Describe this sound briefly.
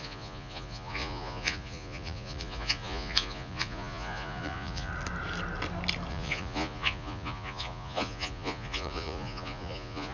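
Close-up eating sounds: biting and chewing on grilled pork rib, with many short, sharp crunches and clicks as the meat is gnawed off the bone.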